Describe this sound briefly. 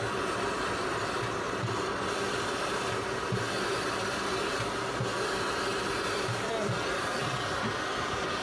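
Steady whooshing hum of a powder-bed 3D printer's vacuum suction running during depowdering.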